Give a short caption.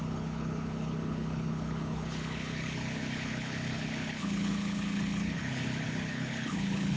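Mini excavator engine running at high throttle with the hydraulics deadheaded against the relief valve.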